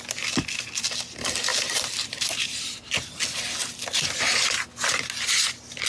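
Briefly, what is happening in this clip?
Cardstock and ribbon being handled on a craft desk: irregular crisp paper rustles and small clicks and taps.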